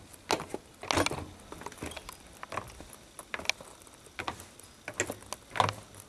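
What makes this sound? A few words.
footsteps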